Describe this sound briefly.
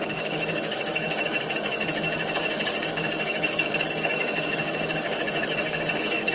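Metal lathe running while a hand-fed high-speed steel bit takes a light cut of about five thousandths on a brazed bearing hub, truing up its run-out.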